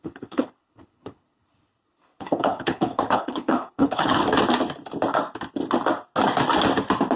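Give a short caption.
Plastic speed-stacking cups being stacked up and down at speed on a StackMat, a fast clatter of light clacks.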